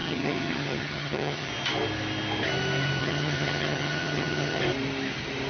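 FDM 3D printer printing: its stepper motors whine in short tones that keep jumping in pitch as the print head moves, with a single click about two seconds in.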